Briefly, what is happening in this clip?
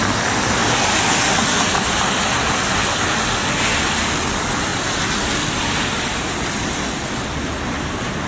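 Transit buses running in a depot.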